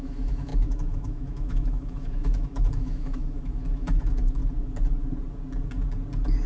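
Typing on a computer keyboard: a quick, irregular run of key clicks over a low steady hum.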